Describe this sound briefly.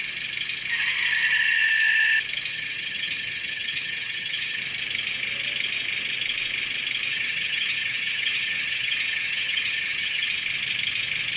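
Diesel engine sound from the ESU LokSound micro sound decoder in a BEMO HOm model of the RhB Tm 2/2 tractor, played through its tiny speaker as a thin, steady, rattling chug while the model runs.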